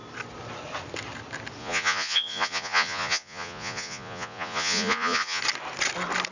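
Handling noise of a handheld camera being moved and rubbed against clothing: rustling and scraping. Short bits of voice come in over it about two-thirds of the way through.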